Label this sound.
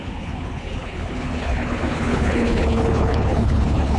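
vehicle engine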